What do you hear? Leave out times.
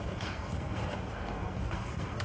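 Field-side ambience of a football match: a steady low hum under scattered short clicks and knocks.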